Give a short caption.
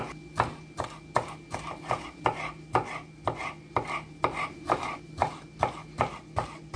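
Chef's knife finely dicing bell peppers on a wooden cutting board.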